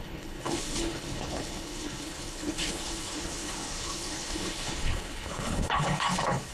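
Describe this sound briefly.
Food sizzling on a gas plancha's steel griddle plate, with a metal spatula scraping and clicking against the plate as toasted bread slices are lifted off.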